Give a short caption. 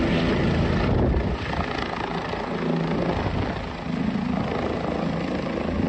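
An air ambulance helicopter flying low overhead: its rotor beats steadily over a steady high turbine whine.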